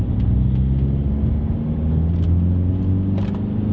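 Audi A4 TDI diesel engine heard from inside the cabin while driving. The engine note dips about a second in, then climbs steadily as the car accelerates: a dull diesel drone with little character.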